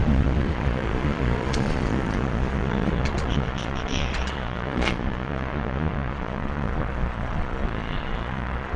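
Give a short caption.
Steady low rumble of wind on the microphone and city traffic noise while moving along a street.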